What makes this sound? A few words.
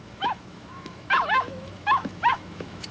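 dog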